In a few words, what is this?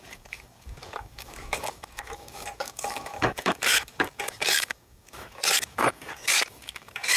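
hand tools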